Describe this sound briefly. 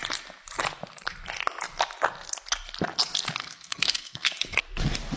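A cat chewing and licking meat close up.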